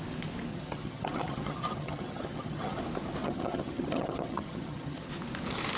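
Scattered light clicks and taps over faint steady room noise, with a cluster of sharper clicks about four seconds in and a short hiss near six seconds.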